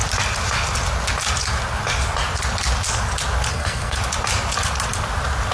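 Woodpecker bill tapping and prying at pine bark: irregular sharp taps, about three a second, over a steady low rumble.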